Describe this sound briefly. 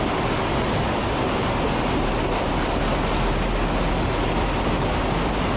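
Rapids of a fast river rushing over and around boulders: a steady, loud white-water noise.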